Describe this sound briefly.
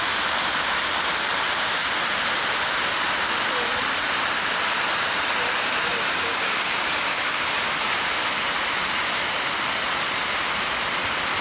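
Steady rushing of a tall waterfall pouring down a cliff face.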